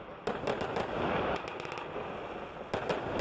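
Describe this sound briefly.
Consumer firework cakes firing: a rapid string of launch shots and aerial bursts.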